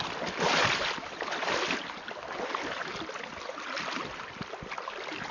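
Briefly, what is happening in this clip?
Fast river riffle rushing and sloshing close by.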